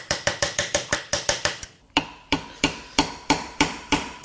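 Hand-hammer blows on a chisel driving a pressed-in cap out of an N14 engine's aluminium bedplate to reach the main-cap bolts under it: sharp metallic strikes, each with a short ring. Quick irregular taps in the first two seconds, a short pause, then steadier blows about three a second.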